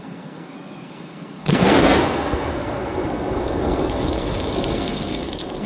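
A Tannerite binary exploding target detonates with one sharp blast about one and a half seconds in, followed by a long rumbling echo that fades over several seconds.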